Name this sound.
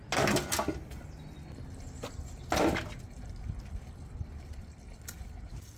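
metal bowl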